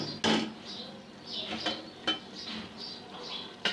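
Metal spoon clanking sharply against a pressure cooker pot twice, then softer scraping and stirring with a few lighter knocks as boiled chickpeas are turned in ghee for frying.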